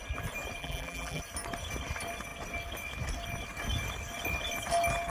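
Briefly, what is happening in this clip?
A pair of bullocks walking on a dirt track, their hooves thudding irregularly as they drag a stone block on chains that scrapes along the ground.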